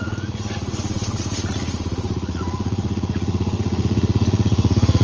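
A small engine running with a fast, even beat, growing steadily louder.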